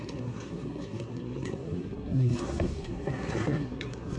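A person chewing a mouthful of tuna sub on crusty French bread, with faint wet mouth clicks, and a short low hum from the throat about halfway through.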